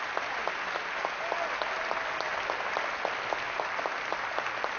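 Audience applauding, with one person clapping close to the microphone about three to four times a second.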